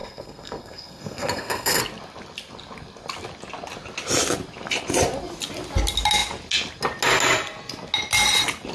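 Chopsticks clinking and scraping against a bowl in a run of irregular clatters, loudest about seven seconds in.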